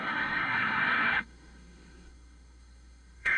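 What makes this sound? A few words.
EAS tone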